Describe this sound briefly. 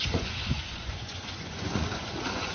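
Wind buffeting the microphone in uneven gusts, a heavy low rumble with a few sharper surges.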